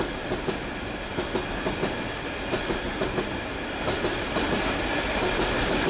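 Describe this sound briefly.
Container freight train's wagons rolling past close by, wheels clicking over the rail joints in a steady clickety-clack rhythm over a continuous rumble, with a faint steady high-pitched ring above it.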